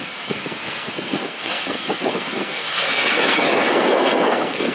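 Airbus A320 jet engines at takeoff power, a rushing roar that swells about three seconds in and eases off near the end as the airliner lifts off.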